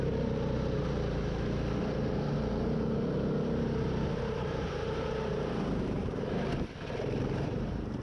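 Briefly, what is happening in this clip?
Custom Craftsman mud mower's engine running under load through mud, its pitch rising and falling in slow waves as throttle and load change. A few brief knocks sound over it.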